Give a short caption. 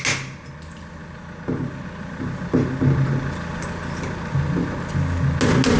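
Small hammer striking the back of a hacking knife to chip old putty out of a wooden window rebate: quick runs of sharp knocks.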